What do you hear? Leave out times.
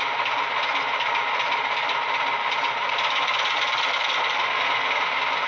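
A Class 25 diesel sound file on a DCC sound decoder, played through two small EM1 speaker drivers in the model locomotive.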